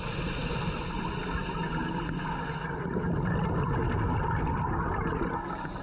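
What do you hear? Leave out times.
Scuba breathing heard underwater through a camera housing.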